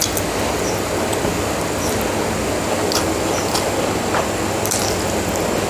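Close-miked chewing of rice and mutton curry, with scattered wet mouth clicks and lip smacks; the sharpest click comes about five seconds in.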